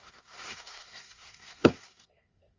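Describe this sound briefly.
Disposable plastic food-prep gloves crinkling and rustling steadily as gloved hands knead and roll dough, with a few sharp knocks along the way.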